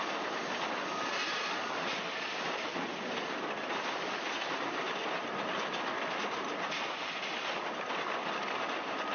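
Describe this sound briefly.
Sawmill log-infeed machinery running: chain conveyors and rollers carrying logs, making a steady loud clatter with logs knocking against the steel.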